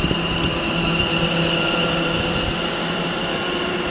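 London Overground Class 710 Aventra electric multiple unit at close range, giving a steady electric whine with a high tone over a low hum from its traction and onboard equipment.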